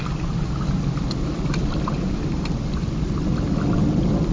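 Wind rumbling on the microphone over small waves lapping at the bank, with a few faint scattered ticks.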